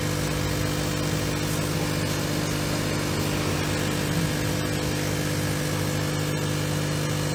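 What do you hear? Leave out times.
Aquarium pump humming steadily with a low buzz and no change in pitch.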